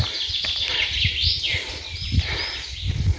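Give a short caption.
Songbirds chirping and trilling in a quick, busy chorus over the irregular low thuds of a hiker's footsteps and a handheld phone moving as he walks.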